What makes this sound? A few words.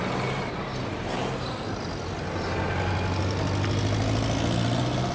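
footsteps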